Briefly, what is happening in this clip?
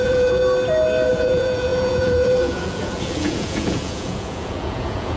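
Inside a double-deck suburban electric train stopped at a platform with its doors open: a steady rumble of the train and station.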